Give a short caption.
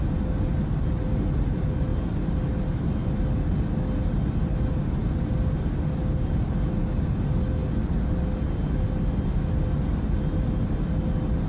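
Steady jet airliner cabin noise: a constant low rush of engines and airflow with a faint steady hum above it.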